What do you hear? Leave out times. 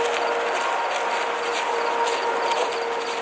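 Footsteps in field grass with the rustle and knock of large canvas decoy bags swinging as a man walks with them.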